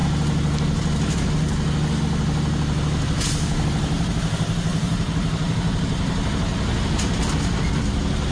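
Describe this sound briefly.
Motor vehicle engine running at a steady low hum.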